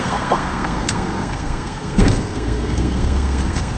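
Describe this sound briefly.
Suzuki SX4's four-cylinder engine heard from inside the cabin.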